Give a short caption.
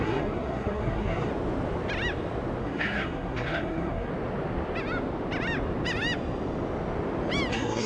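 A flock of laughing gulls calling.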